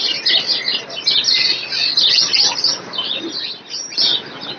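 Many small birds chirping rapidly in a dense, overlapping chorus.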